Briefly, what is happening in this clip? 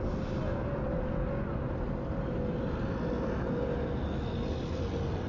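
An engine running steadily: a constant drone that sinks slowly in pitch, over a heavy low rumble.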